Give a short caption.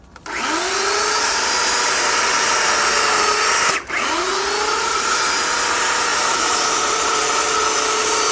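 Electric chainsaw with a dull chain, run in spells for hedge trimming.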